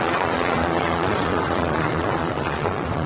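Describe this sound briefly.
Audience applauding, a dense patter of hand claps that starts suddenly and slowly dies away.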